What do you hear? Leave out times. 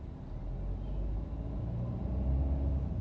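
Car driving on a city street.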